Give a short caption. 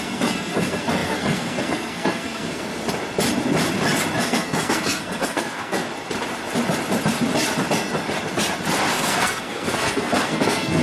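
Passenger train running, heard from on board: steady rolling noise from the wheels.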